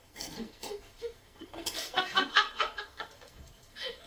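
Laughter: a quick run of giggles about two seconds in, the loudest part. A couple of short sharp clicks come before it.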